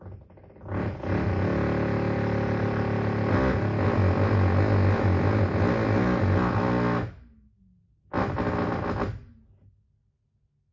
iPhone 12 recording (stereo sound extracted from video) of somebody using a drill on the other side of a not very thick wall.